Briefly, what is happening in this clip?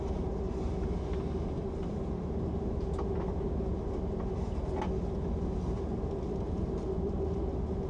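Cabin noise inside an Airbus A330-300 standing still with its engines at idle before takeoff: a steady low rumble with a constant mid-pitched hum, and a few faint clicks.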